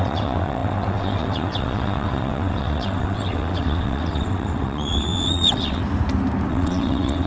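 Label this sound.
hawk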